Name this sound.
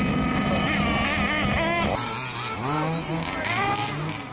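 RC car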